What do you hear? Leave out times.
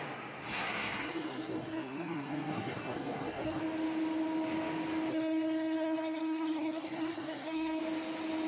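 Chain-link (chicken mesh) weaving machine running.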